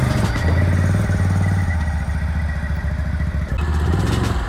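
Petrol pocket bike (mini moto) engine running steadily, a low rapid putter.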